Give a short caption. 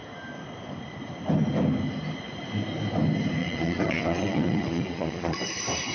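Stockholm metro C20 train arriving at a platform: wheel and running noise growing louder as it comes in and passes close by.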